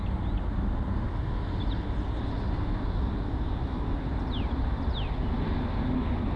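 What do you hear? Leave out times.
Steady low rumble of a KLM Boeing 777-200's GE90 jet engines.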